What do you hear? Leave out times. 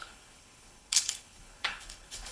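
A few scattered light clicks and taps as small fishing tackle is handled on a tabletop.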